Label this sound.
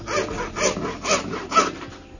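hacksaw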